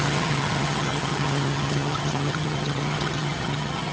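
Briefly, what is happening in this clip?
A motor vehicle passing by.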